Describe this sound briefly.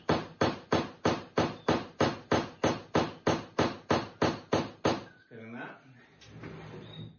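Mallet blows on the oak back rail of a Victorian desk chair, driving it down onto freshly glued spindle joints.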